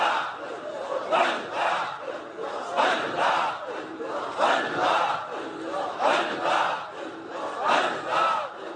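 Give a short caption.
A large group of men chanting dhikr together in a loud, rhythmic, repeated pulse, carried over a public-address system.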